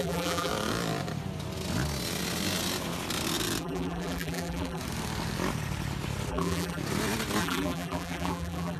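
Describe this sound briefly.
Motocross dirt bike engines running and revving as the bikes ride through thick mud, with the pitch rising and falling through the gears.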